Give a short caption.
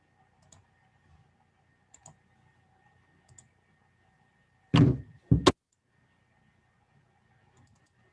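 Scattered faint clicks.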